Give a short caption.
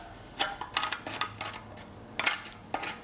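Irregular metallic clicks and clinks of a wrench, bolt and socket being handled on a steel plate as the bolt is backed off a freshly set rivnut.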